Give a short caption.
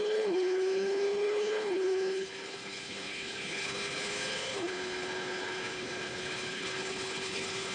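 2008 Yamaha R1 inline-four sportbike engine at high revs on track.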